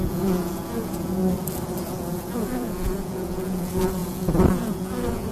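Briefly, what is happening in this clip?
Wild honey bee colony buzzing at the hive entrance: a dense, continuous drone of many wings.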